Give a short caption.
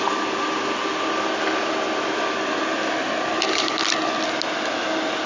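Jeep Cherokee SUV engine running steadily at crawling speed as it eases down a rocky trail, a smooth hum with several held tones.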